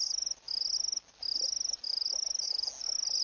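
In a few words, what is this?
insect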